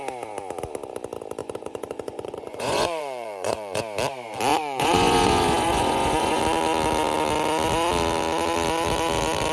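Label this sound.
chainsaw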